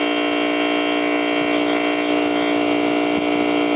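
Compressor salvaged from an 8,000 BTU window air conditioner running as an air compressor, giving a steady, unbroken hum with a strong low tone. It is pumping air into a pneumatic gun's chamber to build up its pressure.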